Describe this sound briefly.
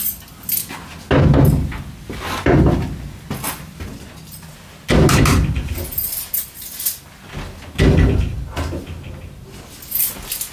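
Metal clanking and rattling from an old steel bicycle being handled.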